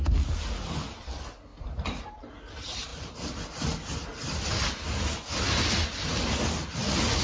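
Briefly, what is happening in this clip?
An 18-inch paint roller rolling paint onto a wall in repeated strokes: a rubbing hiss that swells and fades with each stroke.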